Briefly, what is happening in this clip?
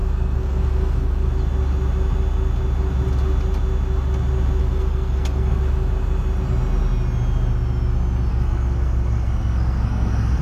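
Fokker 100's rear-mounted Rolls-Royce Tay turbofans running at taxi power, heard from inside the cabin: a steady low rumble under a high engine whine.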